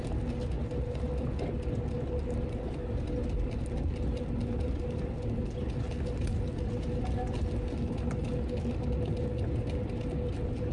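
Many domestic pigeons pecking at grain together: a dense, irregular patter of beak clicks on seed, over a steady hum.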